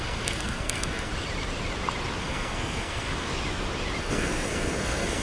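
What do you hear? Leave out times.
Loud, steady rushing of water pouring through a spillway.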